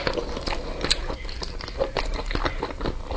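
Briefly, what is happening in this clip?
A person biting, tearing and chewing glazed chicken on the bone, heard up close: a continuous run of irregular wet mouth sounds and sharp crisp clicks.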